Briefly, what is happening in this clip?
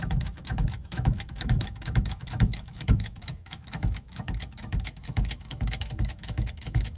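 15-tonne hydraulic puller's hand pump being worked to press a halfshaft out of its hub.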